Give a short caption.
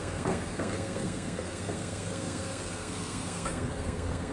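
Diesel hydraulic excavator engine running steadily under load, with a few sharp knocks of its steel ripper tooth against granite.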